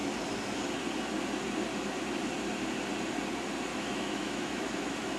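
Steady machine-shop background drone: a low, even hum with hiss above it, and no clicks or changes.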